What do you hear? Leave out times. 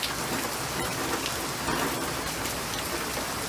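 Heavy rain pouring onto standing water on pavement: a dense, steady hiss of splashing drops, thick with fine ticks of individual drops hitting the water.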